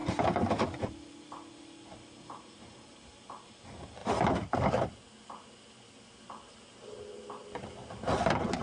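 Clock ticking about once a second. A louder scraping, rustling burst under a second long comes three times, about four seconds apart.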